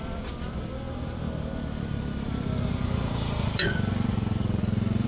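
Motorcycle engine growing louder as it approaches and passes close by. A single sharp metallic clink with a short ring comes about three and a half seconds in.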